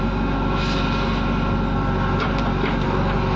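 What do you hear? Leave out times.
JCB backhoe loader's diesel engine running steadily under load while the backhoe digs, with several sharp knocks from the arm and bucket working in the stony soil.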